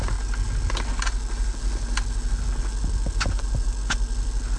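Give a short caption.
Steady low rumble with a handful of light clicks and knocks scattered through it, as a handheld diagnostic scan tablet is handled and shifted.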